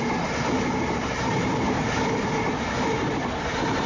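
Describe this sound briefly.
Thameslink Class 700 electric train running past close along the platform.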